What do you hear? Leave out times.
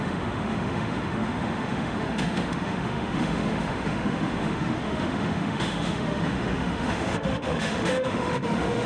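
An NYC Subway 7 train running in on an elevated steel structure: a steady rumble that grows louder as it comes closer.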